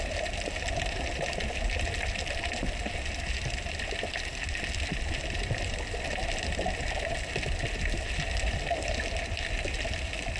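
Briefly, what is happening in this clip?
Steady, muffled water noise recorded with the camera held just below the sea surface, with a low rumble underneath.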